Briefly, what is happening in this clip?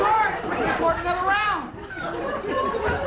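Indistinct talking, with several voices at once.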